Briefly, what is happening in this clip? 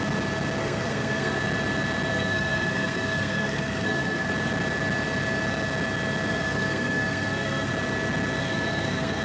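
Cabin noise of a Bell 206 helicopter in flight: its Allison 250 turboshaft and rotor drivetrain running steadily, a high whine over a dense rumble.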